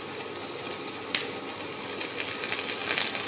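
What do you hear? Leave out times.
Shredded fingerroot (krachai) sizzling in hot oil in a wok, with a spatula stirring it and a few taps against the pan.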